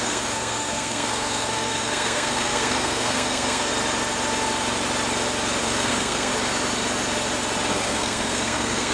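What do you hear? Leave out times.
Homemade bandsaw mill cutting through a log: its engine runs steadily under load while the band blade saws through the wood.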